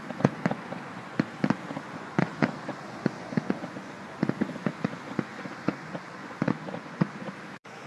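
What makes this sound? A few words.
firecrackers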